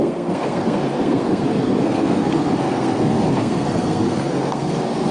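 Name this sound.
truck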